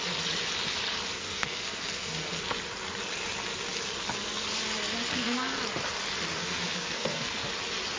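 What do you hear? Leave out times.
A spicy mackerel stir-fry sizzling steadily in a hot pan as it is stirred.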